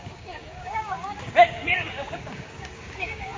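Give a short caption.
Distant voices of men calling out to each other during a pickup soccer game.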